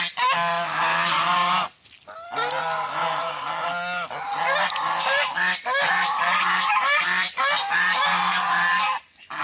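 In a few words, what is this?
goose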